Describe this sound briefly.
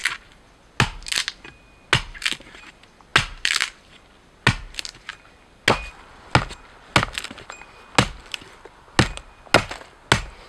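Russian ZIK axe chopping into a log.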